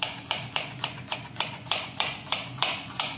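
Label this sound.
tapping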